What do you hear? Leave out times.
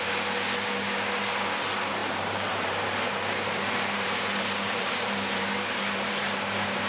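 Rotary floor scrubber running steadily, its electric motor humming as the brush scrubs a soaked, foamy rug.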